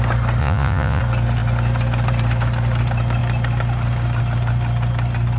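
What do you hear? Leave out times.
Komatsu D20A small crawler bulldozer's diesel engine running steadily with a deep hum, with a clicking rattle of its steel tracks as it pushes soil.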